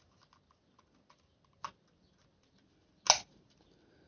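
Small plastic clicks and taps from handling a Syma toy quadcopter as its camera module is clicked into the body, with a louder single snap about three seconds in.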